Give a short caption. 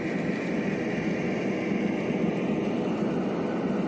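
Model diesel locomotive's onboard sound running steadily as the train rolls along the track, with no deep bass, as from a small speaker.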